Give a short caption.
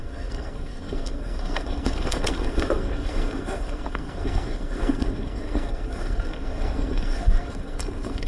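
Mountain bike rolling over a dirt trail, its rear freehub ticking while coasting.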